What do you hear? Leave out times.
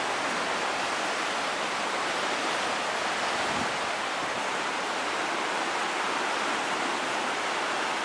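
Rushing water of a river in flood, a steady noisy wash.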